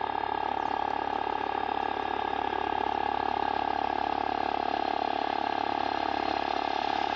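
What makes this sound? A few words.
helicopter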